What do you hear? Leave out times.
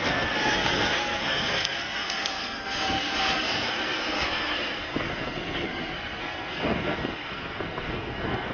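An Asiana Airlines Airbus A321's jet engines as it flies over on final approach with its landing gear down.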